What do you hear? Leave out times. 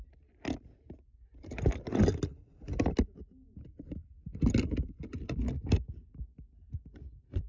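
Handling noise from a phone being carried and jostled: several rushes of scraping and rubbing with knocks against the microphone.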